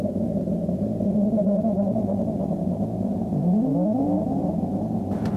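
Low, steady droning rumble with slow, wavering tones that glide up and down.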